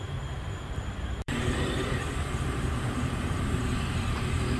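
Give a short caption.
Distant SpaceX Falcon 9 rocket heard as a low, steady rumble.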